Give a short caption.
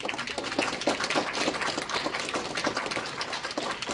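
Audience applauding.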